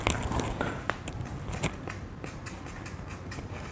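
Metal pipe rolled by hand over a slab of modelling clay on a wooden tabletop, making a few sharp clicks and knocks in the first two seconds, then only faint scattered ticks.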